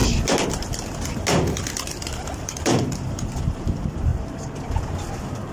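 A flock of domestic pigeons in flight just after taking off, wings flapping, with sharp claps about half a second, a second and a half, and two and a half seconds in. The sound fades as the birds climb away.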